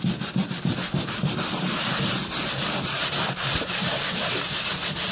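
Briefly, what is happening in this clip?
A cloth rubbing wood stain into the surface of a wooden box: a steady scratchy rub of rag on wood with quick back-and-forth strokes.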